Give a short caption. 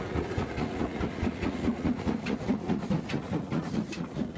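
Steam locomotive working under steam.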